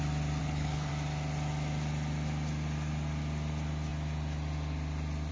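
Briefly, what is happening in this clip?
Tractor diesel engine running steadily while pulling a rotary brush sweeper over the road surface.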